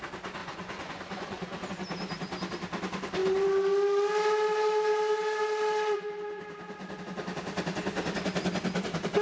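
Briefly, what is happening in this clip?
Narrow-gauge steam locomotive 99 1777-4 approaching, its exhaust beats growing louder.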